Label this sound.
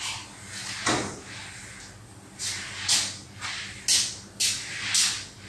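broom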